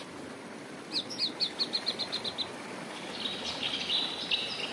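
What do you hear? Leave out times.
Songbirds singing.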